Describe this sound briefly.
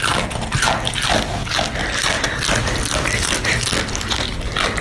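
A dog chewing dry, uncooked instant ramen noodles.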